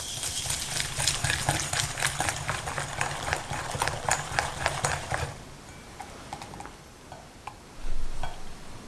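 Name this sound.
whisk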